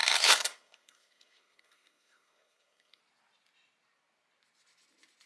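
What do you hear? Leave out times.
A printed paper strip torn off a mini printer's tear edge.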